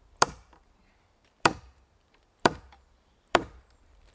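Condor Bushcraft Parang chopping into a log, five sharp chops about a second apart.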